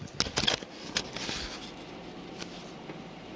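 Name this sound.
handling noise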